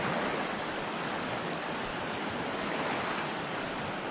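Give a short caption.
Steady rush of a fast-flowing river current.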